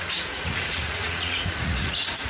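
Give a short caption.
Budgerigars chirping and chattering in a quick scatter of short, high calls, with a steady low hum underneath.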